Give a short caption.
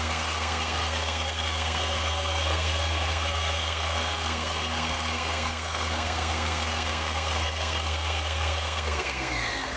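Handheld power sander with a wet abrasive pad running against a boat's fiberglass gel coat.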